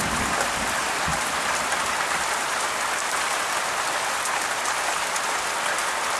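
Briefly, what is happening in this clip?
Steady rain falling through spruce trees: a dense, even hiss of fine patter.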